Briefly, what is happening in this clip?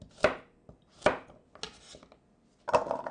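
Chef's knife cutting up a celeriac on a wooden cutting board: a long series of irregular knocks as the blade slices through the firm root and strikes the board.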